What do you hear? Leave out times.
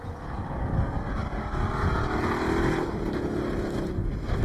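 Off-road race truck engine revving hard as the truck drives past on a dirt track.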